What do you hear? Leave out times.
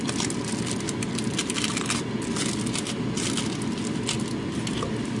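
A plastic food bag crinkles and kitchen tongs click as fish cakes are pulled out.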